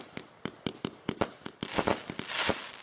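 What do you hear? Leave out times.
A 100-shot, 1-inch firework cake firing shot after shot.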